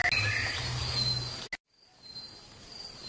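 Forest ambience with insects chirring in a steady high-pitched tone, over a low rumble on the microphone. The sound cuts to dead silence briefly near the start and again about halfway through, and after the second cut only the quieter insect chirring remains.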